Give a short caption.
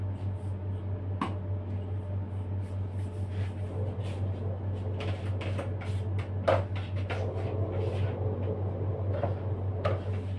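Palette knife and scraper knocking and clicking against a plastic cream tub and a cake turntable while cream is spread, in irregular sharp taps.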